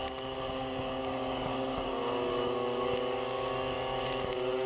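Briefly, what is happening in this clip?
Small two-stroke 50cc moped engine running at a steady cruising speed, heard close up from the rider's own bike.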